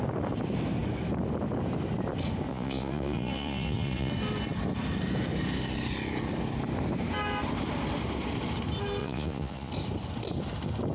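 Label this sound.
road traffic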